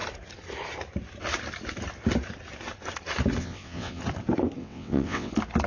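Irregular rustling and knocking as hard, dried bracket fungi are tipped out of a plastic mesh bag and handled over paper in a cardboard box, the woody pieces clacking against each other.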